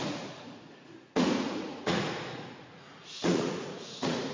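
About five hard kicks smacking into a padded kick mitt, roughly a second apart, each impact followed by a long echo.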